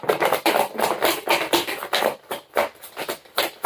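A deck of tarot cards being shuffled by hand: a quick, irregular run of soft papery slaps and flicks, several a second.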